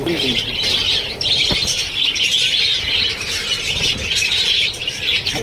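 A flock of budgerigars chattering and chirping without a break, a dense high warble of many birds at once. A single sharp tap sounds about one and a half seconds in.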